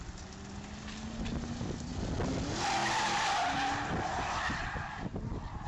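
Ford Mustang drifting: the engine revs up with rising pitch, then the tyres squeal loudly for about two and a half seconds from about two and a half seconds in, fading near the end.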